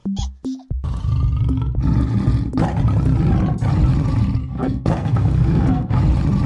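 Tiger roaring: a run of deep, rough roars starting about a second in, broken by short pauses.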